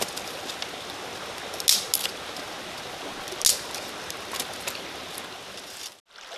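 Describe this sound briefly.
Heavy stones being set down.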